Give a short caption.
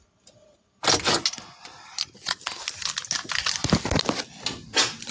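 Irregular light metallic jangling and clicking, with no steady rhythm.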